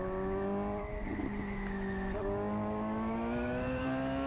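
Suzuki GSX-S750's inline-four engine through an aftermarket Austin Racing titanium exhaust, pulling hard under acceleration. The engine note holds steady, breaks briefly about halfway through, then climbs steadily in pitch as the revs rise.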